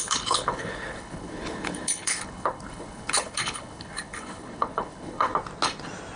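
Light, irregular metallic clicks and clinks as a BMW F650GS clutch basket and its splined washer are shifted and nudged with fingers and a thin metal tool to line them up on the splines.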